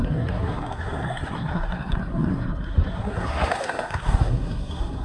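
Dromida 1/18 monster truck's brushed electric motor whining and its tyres crunching on gravel as it drives close past, loudest about three and a half seconds in, over a low rumble.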